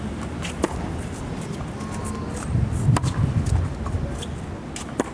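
Tennis balls struck with rackets in a rally on a hard court: three sharp pops about two seconds apart, with fainter ticks between them, over a steady low rumble.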